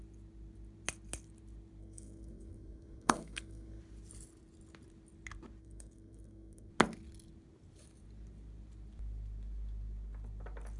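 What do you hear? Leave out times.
Scattered light clicks and clinks of small hard pieces being set down on and against a glass dish.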